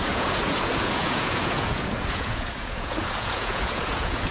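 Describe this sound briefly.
Sea waves surging and washing against a rocky shoreline, with wind buffeting the microphone.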